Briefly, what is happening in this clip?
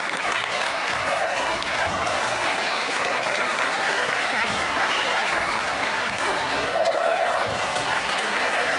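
Busy table tennis hall: celluloid balls click off tables and bats across the hall under steady chatter from players and spectators.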